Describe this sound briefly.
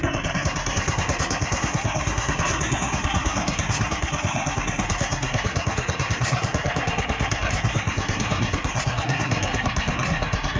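Outrigger fishing boat's engine running steadily under way.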